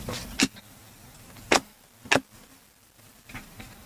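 Stiff glossy trading cards flicked through one at a time in the hands, each card's edge giving a short sharp tick: one clear tick about half a second in, two more within the next two seconds, and a couple of faint ones near the end.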